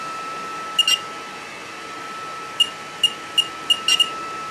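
BigTreeTech TFT touchscreen beeping as its on-screen buttons are tapped: short, high key-press beeps, a quick pair about a second in, then a fast run of about seven from around three seconds on.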